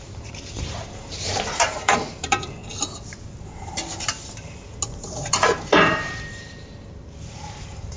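Handling noise as a flat cut-out shape is hung on a hook and adjusted by hand: a run of small clinks, scrapes and knocks, with a sharper clink that rings briefly about five and a half seconds in and another about seven and a half seconds in.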